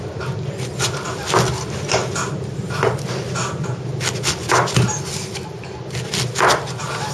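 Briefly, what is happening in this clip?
Kitchen knife cutting through peeled pineapple and tapping on a plastic cutting board.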